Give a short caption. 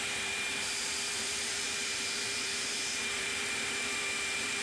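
CNC stair router's spindle cutting a trench into a 1.5 by 9.25 inch wooden stair board, a steady high whine over the rush of its dust extraction.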